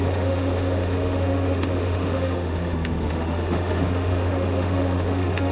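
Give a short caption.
Small motorbike's engine running at a steady speed while riding, with scattered clicks and knocks from the bike jolting over rough ground.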